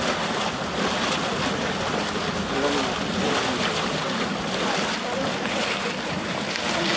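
Cold-water geyser erupting, driven by carbon dioxide gas: a steady rushing and splashing as the jet of water spouts up and falls back into its shallow basin.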